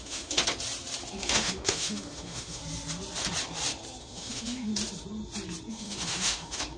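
Hand smoothing a sheet of paper laid over a sequin pillow: a run of short rustling, scratching strokes of paper and sequins being brushed flat.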